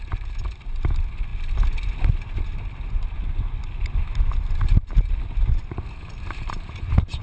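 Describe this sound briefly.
Downhill mountain bike rattling and knocking at speed over rough dirt and rocky trail, a dense run of short knocks over a heavy low rumble, heard through a GoPro camera's microphone.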